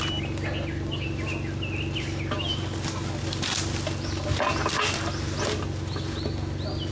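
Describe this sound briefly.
A steel winch ground anchor being worked into the dirt.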